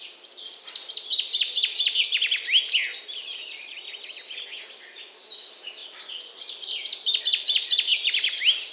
Soundscapes > Nature
Sous les arbres (Under the Trees)
A recording made in early June beside a cabin in the woods, a few kilometres from La Palud-sur-Verdon in Provence, France. I was struck by the amount of birdsong close by and the lack of noise pollution from traffic and humans. Recorded using a pair of Sennheiser MKH8040s in ORTF arrangement. Will loop smoothly.